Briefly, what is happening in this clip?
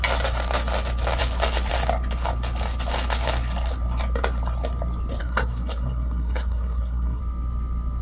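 Jindo-mix dog eating dry kibble from a stainless steel bowl.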